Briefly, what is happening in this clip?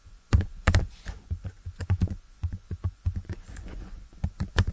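Computer keyboard being typed on in quick, uneven runs of keystrokes, each with a dull low thump, as season years are entered into a text box.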